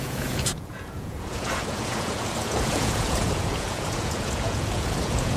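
Steady rush of water that comes up after about a second and a half and holds, preceded by faint room noise and a light knock.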